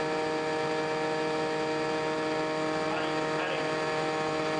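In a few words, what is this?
planer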